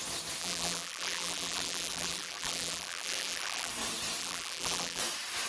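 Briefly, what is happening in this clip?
Angle grinder grinding back weld on steel car bodywork. The disc hisses against the metal, the level rising and falling as it is pressed on and eased off, with the motor's hum underneath.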